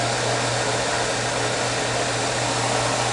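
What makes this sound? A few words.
belt sander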